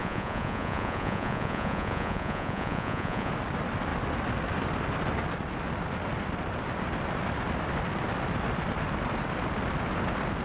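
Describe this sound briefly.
Light single-engine high-wing airplane in level flight: a loud, steady, even noise of engine, propeller and rushing air, with no change throughout.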